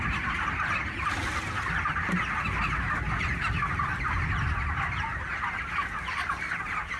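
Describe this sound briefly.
A large flock of broiler chickens clucking and peeping in a dense, continuous chatter.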